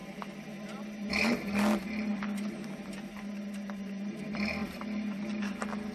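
A 4x4's engine running steadily at low speed, a constant drone, with two loud thumps about a second and a half and one and a half seconds in and a lighter one near the end, as the vehicle jolts over rough ground.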